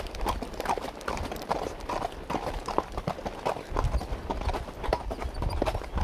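Hoofbeats of a ridden horse on a hard dirt trail, a steady run of footfalls.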